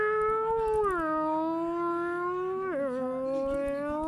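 A long howl-like call held on one note at a time, stepping down in pitch three times.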